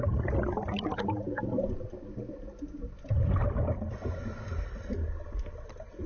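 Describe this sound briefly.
Scuba regulator breathing heard underwater.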